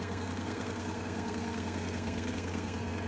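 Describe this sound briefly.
Light aircraft's piston engine and propeller droning steadily, slowly growing louder as the plane approaches.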